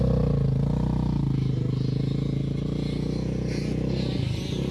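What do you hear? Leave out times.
Engine of a bored-out Suzuki RM motocross sidecar outfit being revved up and down repeatedly.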